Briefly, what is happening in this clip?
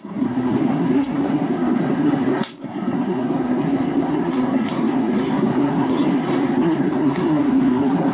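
Hammer blows on a handled top fuller, driving it into steel on an anvil to fuller a forged feather. The blows come in a dense, almost unbroken run.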